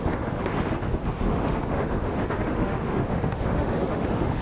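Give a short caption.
Wind rushing over the microphone at the open doorway of a moving electric suburban train, mixed with the rumble and rattle of the train and of another train passing close alongside.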